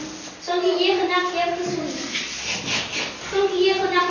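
Children's voices talking, high-pitched, with some words drawn out into held notes.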